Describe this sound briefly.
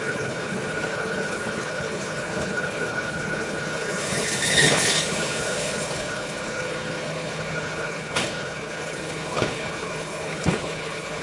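Meat band saw running steadily, its blade cutting through lamb bone in three short bursts. A few sharp knocks come in between.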